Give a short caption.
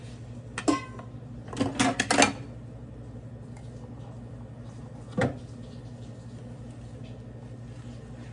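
Dishes being hand-washed in a stainless steel sink: ceramic plates and cups clink and clatter against each other and the sink in a few short bursts.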